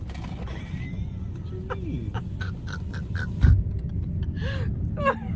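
Low steady rumble of an idling car, with scattered short high calls and a run of quick chirps, and one sharp thump a little past halfway.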